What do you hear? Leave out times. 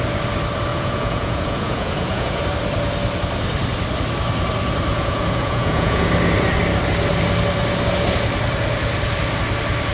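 Fire engine's engine and pump running steadily while feeding a hose line: a continuous low hum with a faint held tone over it.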